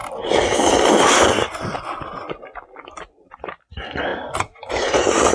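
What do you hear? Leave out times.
Close-miked eating.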